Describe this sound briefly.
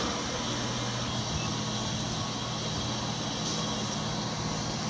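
Electric loco-hauled passenger train with a Mk3 Driving Van Trailer moving through a station.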